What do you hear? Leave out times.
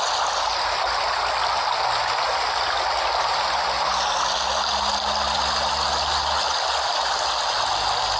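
Flowing water running steadily: an even, continuous rush of a stream or cascade, with a few faint ticks.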